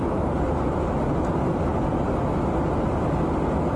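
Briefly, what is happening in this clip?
Steady in-flight cabin noise inside a KC-135R Stratotanker.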